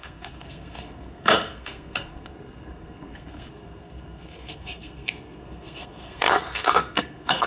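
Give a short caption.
Hard plastic clicks, taps and rattles from handling the units of a wireless LED turn-signal set and pressing their buttons, with three short bursts of rattling.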